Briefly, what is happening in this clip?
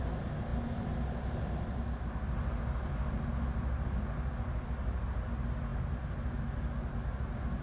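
Steady rumble of a vehicle running, with a faint low hum that comes and goes.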